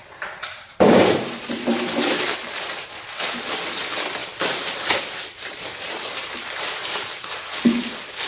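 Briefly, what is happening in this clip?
Clear plastic packaging bags crinkling and rustling as they are handled and unwrapped.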